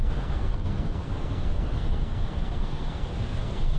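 Wind buffeting the microphone: a steady, loud rushing rumble, heaviest in the low end.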